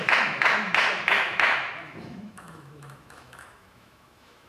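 Rhythmic clapping, about three claps a second, that dies away about two seconds in, followed by a few faint light taps.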